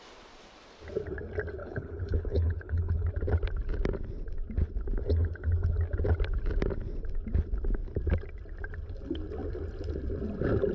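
About a second of steady hiss, then underwater sound heard through a camera's waterproof housing: a muffled, low rumble and gurgling with many scattered sharp clicks.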